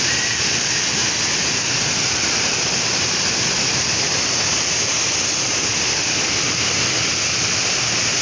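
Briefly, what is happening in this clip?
Heavy flow of water spilling over the rim of a concrete reservoir and falling in a sheet onto rocks below: a steady, loud rush of splashing water.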